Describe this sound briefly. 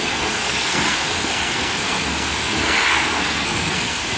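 High-pressure washer spraying water onto a car, a loud steady hiss of the jet.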